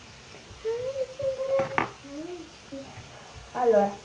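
A girl humming a few wordless notes, with one sharp click about halfway through.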